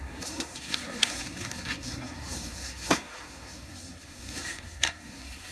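A sheet of paper being handled and slid across a table, with light rustling and small taps, and two sharper taps about three and five seconds in.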